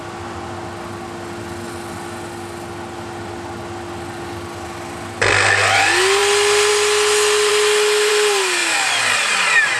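A Jet belt sander running steadily. About five seconds in, a miter saw motor starts sharply and spins up, runs at full speed for about three seconds, then is released and winds down near the end.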